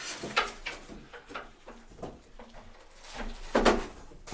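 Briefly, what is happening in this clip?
Packaging being handled as a boxed dot-matrix printer is lifted out: its plastic bag rustling and styrofoam and cardboard scraping.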